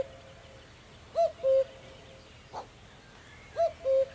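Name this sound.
dove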